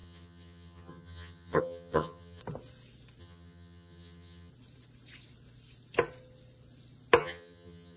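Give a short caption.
Butter sizzling faintly in a hot stainless-steel pot while a wooden spoon knocks against the pot several times, each knock leaving a short metallic ring.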